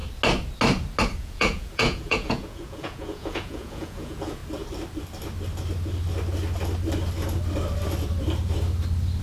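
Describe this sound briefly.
Hand tools working the oak rabbet of a wooden boat hull.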